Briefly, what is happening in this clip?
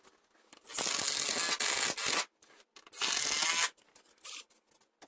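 Power tools running in three short bursts.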